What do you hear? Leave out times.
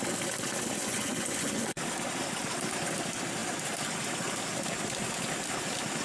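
Steady rush of running water, with scattered faint clicks.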